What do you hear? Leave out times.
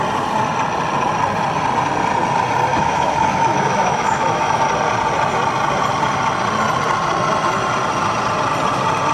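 Sound-fitted OO gauge model diesel locomotive running.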